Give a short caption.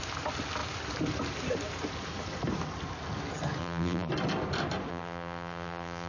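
Steady hissing from the cooking pot and fire, with scattered knocks and clatter.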